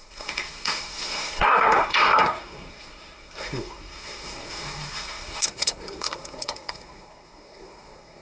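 Lengths of softwood timber being handled, knocking and scraping against each other and the floor. Two loud scrapes come about two seconds in, and a few sharp clicks around six seconds in.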